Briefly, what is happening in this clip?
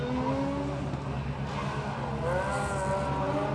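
Rally car engine revving through a tight turn, its pitch rising and falling with the throttle.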